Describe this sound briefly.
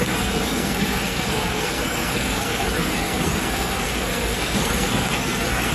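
Aquarium filter pump running, with the steady rush and trickle of circulating water.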